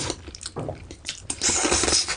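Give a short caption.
Close-miked eating of black bean noodles: metal forks and spoons clink and scrape against stainless steel bowls.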